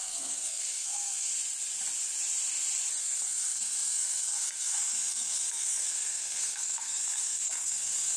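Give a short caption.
Cambuci peppers and onion sizzling in hot oil in a pan: a steady high hiss. A metal spoon stirs them, scraping and clicking against the pan now and then.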